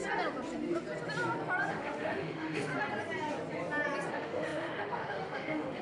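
Chatter of many people talking at once, overlapping voices filling a large room.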